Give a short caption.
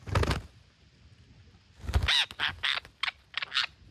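Red-breasted parakeets giving harsh squawks.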